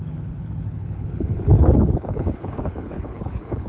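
A vehicle running with a steady low hum, heard from inside its cab; about one and a half seconds in this gives way to gusty wind buffeting the microphone outdoors, loudest around two seconds in.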